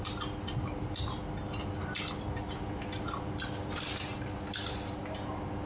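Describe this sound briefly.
A person chewing a chewy rice-paper snack (bánh tráng), with irregular wet mouth clicks and smacks, over a steady faint hum.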